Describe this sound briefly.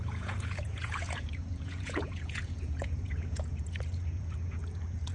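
A dog wading through a shallow creek, its legs splashing and sloshing the water over the steady trickle of the stream.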